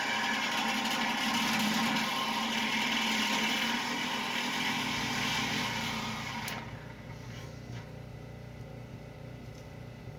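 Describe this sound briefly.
Handheld power saw running as it cuts into the mobile home's steel frame.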